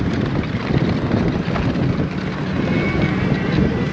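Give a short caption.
Steady road and traffic noise heard from an open three-wheeled rickshaw riding along a city street.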